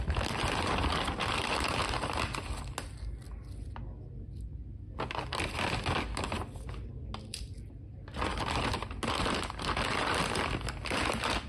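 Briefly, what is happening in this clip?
Plastic crisp and snack packets crinkling and crackling as a hand picks them up and moves them about, in irregular bursts.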